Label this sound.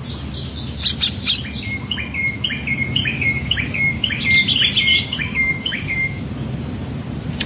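baby birds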